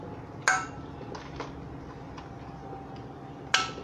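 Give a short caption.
Mussels tipped from a plastic tray into a stainless steel mixing bowl: a few sharp clinks as shells and tray strike the metal bowl.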